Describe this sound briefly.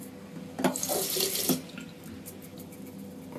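Bathroom sink tap water splashing in four short bursts as a razor is rinsed.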